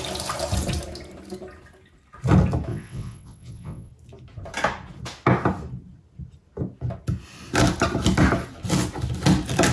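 Kitchen knife cutting through asparagus stalks onto a wooden cutting board: separate knocks at first, then a quicker run of chops near the end. A short rushing noise comes at the very start.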